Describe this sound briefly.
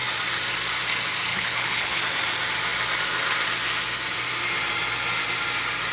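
Cordless drill/driver running at a steady speed, spinning a fan motor's rotor and shaft in its chuck while 100-grit metal sandpaper is pressed against the rusty rotor: a steady motor hum under the even hiss of the sandpaper scouring off rust.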